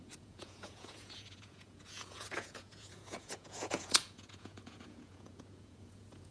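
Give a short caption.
Paper pages of a softcover booklet rustling as a page is turned by hand.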